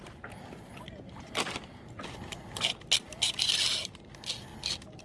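Handling noises as a caught fish is measured with a retractable tape measure: scattered clicks and scrapes, with a longer hissy scrape about two and a half to three and a half seconds in as the tape is drawn out along the fish.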